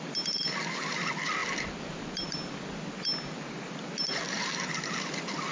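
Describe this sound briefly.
Spinning reel being cranked slowly, its gears whirring in two spells, with scattered sharp metallic clicks and ticks. It is reeling in a heavy hooked thornback ray that drags like a sack without running.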